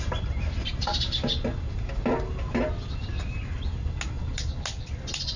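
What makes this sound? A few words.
birds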